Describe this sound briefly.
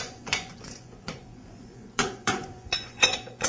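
Ratcheting torque wrench clicking in several short runs as it tightens the tie-rod nuts on a waterjet intensifier's end bells toward 80 foot-pounds.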